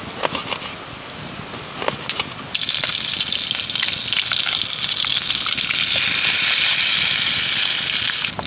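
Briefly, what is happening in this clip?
Eggs and slices of salami frying in a pan over a wood campfire.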